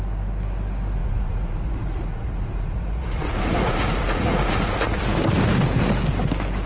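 A steady low hum, with a rushing noise that swells from about three seconds in. A cluster of knocks and thumps comes around five and a half seconds and is the loudest part.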